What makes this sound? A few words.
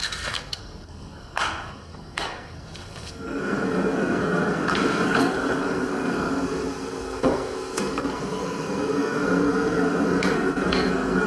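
forklift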